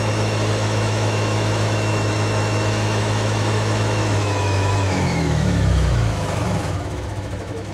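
Honda EX5500 generator engine running steadily, then shut off about four seconds in, its pitch sliding down as it runs to a stop.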